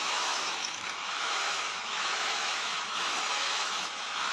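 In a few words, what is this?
power drill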